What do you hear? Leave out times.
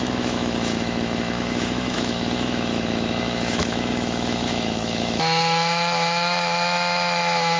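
Stihl chainsaw cutting through an oak log.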